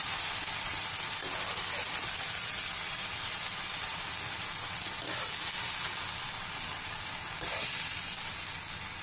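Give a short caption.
Shredded jicama, carrot and green beans stir-frying in a wok: a steady sizzle that slowly fades.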